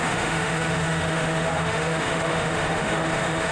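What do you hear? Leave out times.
JCB 3DX backhoe loader's diesel engine running steadily while the backhoe arm moves a heavy steel bucket hung on a chain.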